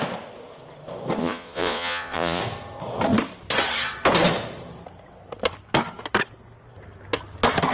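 Skateboarding in quick cuts: wheels rolling on concrete, the board's tail popping, trucks grinding along a metal handrail and skatepark coping, and a series of sharp clacks as the board lands.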